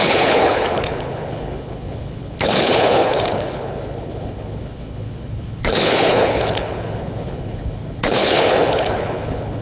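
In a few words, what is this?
gunshot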